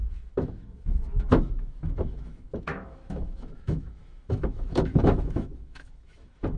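Irregular thumps and knocks as a person climbs over the tailgate and crawls into a pickup truck bed under a canopy, knees and hands landing on the ribbed metal bed floor.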